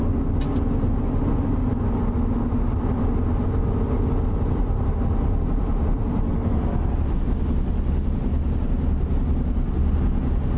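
2017 Chevy Colorado pickup driving at road speed: a steady drone of engine and tyre noise that holds an even pitch.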